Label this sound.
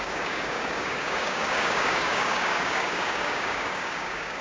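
audience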